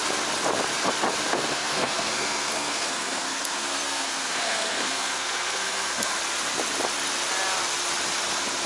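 Bass boat under way at low speed: a steady rush of wind on the microphone and motor noise.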